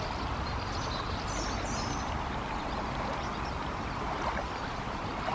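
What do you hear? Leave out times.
The Loire's current rushing steadily past a stony bank.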